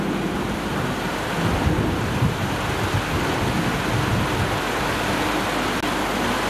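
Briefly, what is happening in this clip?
Loud steady rushing noise of air buffeting the microphone, with a rumbling low end.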